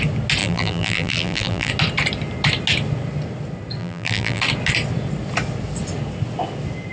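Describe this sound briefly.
Typing on a computer keyboard.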